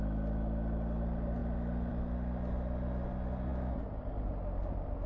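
BMW R 1250 GS Adventure's boxer-twin engine running steadily under way, with wind noise. About three and a half seconds in, the engine note changes.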